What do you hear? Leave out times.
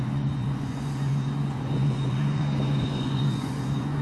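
Deutz-Fahr 5690 HTS combine harvester running steadily at working speed while it cuts barley: an even engine note with a thin, steady high whine above it.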